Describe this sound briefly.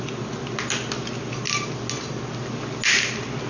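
Klein Tools pass-through RJ45 crimp tool clicking and snapping several times as its jaws close on a Cat 6 connector to shear off the wire ends.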